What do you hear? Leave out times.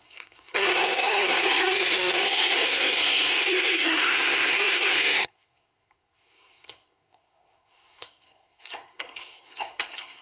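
Sheet-metal fabrication on a steel patch panel: a few scratches and taps.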